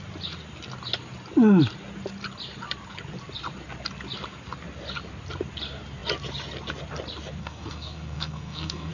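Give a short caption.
Chickens calling: a few short squawks falling in pitch.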